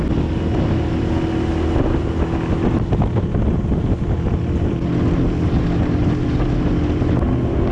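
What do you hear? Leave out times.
Outboard motor of a small aluminium tinny running steadily at cruising speed, with water rushing past the hull and wind buffeting the microphone.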